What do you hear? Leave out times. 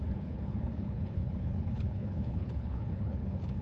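Steady low drone of a passenger airliner's cabin in flight, engine and airflow noise at an even level.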